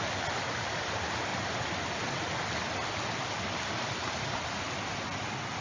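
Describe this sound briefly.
Fast mountain stream rushing over rocks.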